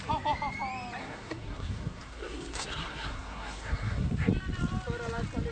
via Ovidio, Parabiago, Parco via Ovidio
Parco in Via Ovidio